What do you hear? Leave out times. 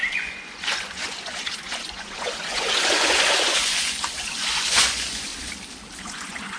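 Water flowing and trickling along a narrow concrete irrigation ditch.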